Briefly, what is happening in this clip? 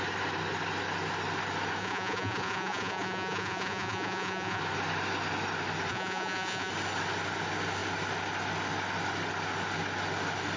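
Truck-mounted borewell drilling rig running steadily: a loud, even engine and compressor drone with a low hum.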